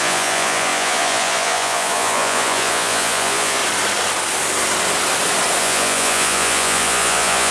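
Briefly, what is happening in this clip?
Heavy diesel trucks driving past on a rain-soaked road: a steady hiss of tyres spraying on wet tarmac and rain.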